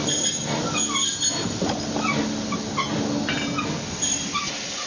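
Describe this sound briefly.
Small industrial tank steam locomotive clanking and hissing at close range.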